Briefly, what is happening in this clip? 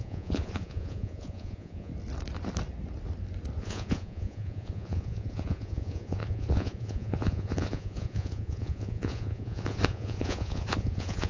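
A camel spider digging in dry, gritty soil under a rock, its legs scraping and kicking loose grit and pebbles.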